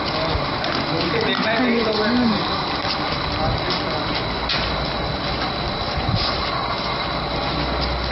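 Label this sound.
voices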